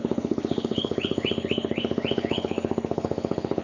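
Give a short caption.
A small engine running steadily with a fast, even pulse throughout. A bird calls over it.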